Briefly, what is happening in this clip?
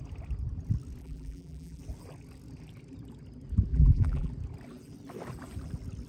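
Irregular low rumbling and bumps of wind and water noise on the microphone on open water.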